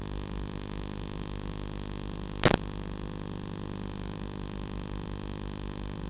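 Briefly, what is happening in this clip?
Steady electrical buzzing hum that keeps the same pitch throughout, broken by sharp crackles.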